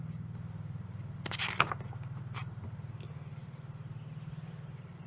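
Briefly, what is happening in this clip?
A large picture book being handled and its page turned: a few light clicks.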